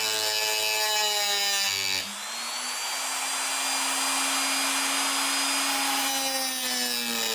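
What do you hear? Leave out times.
Dremel rotary tool with a cut-off wheel running at high speed and grinding a slot into a stripped metal pocket-clip screw head, with a steady motor whine over a hiss of grinding.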